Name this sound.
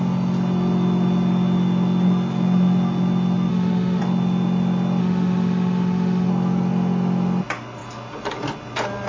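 printer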